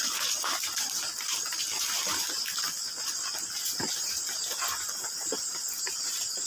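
Crickets trilling steadily in a night-time insect chorus, with short rustles and snaps of grass and brush being pushed through, most of them in the first second and a half.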